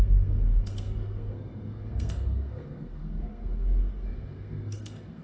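A few faint, sharp clicks spaced a second or more apart, the last one doubled, over a low hum.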